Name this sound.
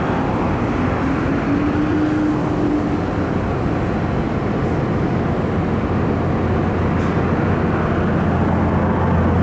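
traffic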